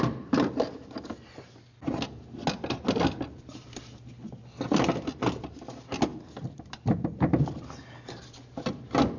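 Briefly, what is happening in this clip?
Metal wiper transmission linkage being twisted and worked out of the cowl opening by hand, clunking and knocking irregularly against the body and motor mount. A low steady hum runs underneath.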